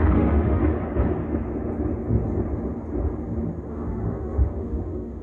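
Rolling thunder, a deep rumble that slowly dies away over several seconds, heard from indoors through a window.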